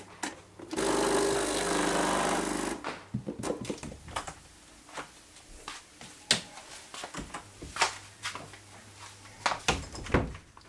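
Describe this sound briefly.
Breville espresso machine being used: repeated knocks and metal clatter as the portafilter is knocked out against a knock box and locked into the group head.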